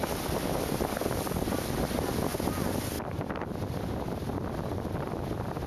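Wind buffeting the microphone aboard a motorboat underway, over the rush of the hull through the water. A little over halfway it changes abruptly to a softer wind and water noise with less hiss.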